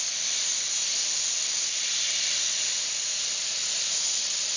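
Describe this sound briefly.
Pressure sandblaster blasting a sheet-metal truck body panel.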